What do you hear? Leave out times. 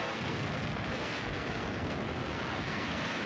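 Dense, continuous rumble of battle explosions and fire.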